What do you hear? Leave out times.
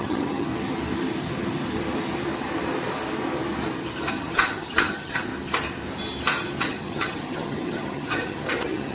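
Metal kitchen utensils clinking.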